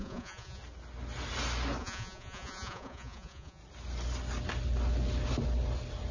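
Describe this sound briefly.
Sponges soaked in sudsy pine-cleaner water being squeezed and worked: wet squishing and the sizzling fizz of the suds, rising and falling in several swells.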